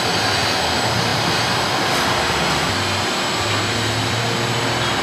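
Car wash machinery running: a steady, even rushing noise with a faint high whine over it.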